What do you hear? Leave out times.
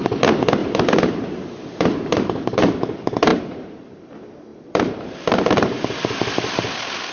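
A 36-shot consumer firework cake firing, its shots going off in quick clusters of sharp bangs. Between the clusters come stretches of hissing noise.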